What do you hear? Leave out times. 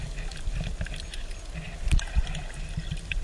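Sea water heard by a camera held at and under the surface: a steady low, muffled rumble of moving water with scattered sharp clicks and gurgles.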